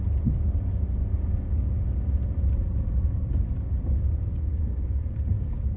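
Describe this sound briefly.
Car driving at a steady pace, heard from inside: a dense low rumble of road and engine noise with a faint engine hum that drifts slightly in pitch.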